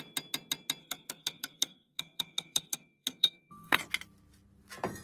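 A hammer tapping rapidly on a rusted cast-iron brake rotor of a 1976 Porsche 914, about seven light blows a second with a metallic ring, pausing twice. The taps are meant to free the rotor where rust holds it seized on the hub. A single louder clank comes about three and a half seconds in, then some clatter near the end.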